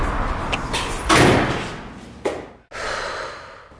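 A door bangs shut about one and a half seconds in, its sound dying away, followed by a lighter knock about a second later.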